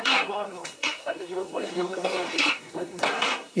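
Metal pots and utensils clinking and clattering several times, with voices in the background.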